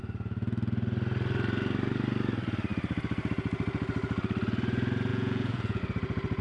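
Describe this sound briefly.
ATV (four-wheeler) engine running with an even, rapid pulsing.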